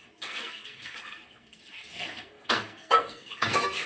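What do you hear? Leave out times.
Water splashing with a steel pot and utensils clattering, in irregular bursts, as dal is handled in the kitchen.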